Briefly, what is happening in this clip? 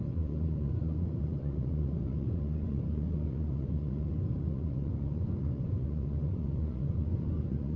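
Boeing 777-200ER's jet engines and airflow heard from inside the cabin in flight: a steady low roar with a faint steady whine above it.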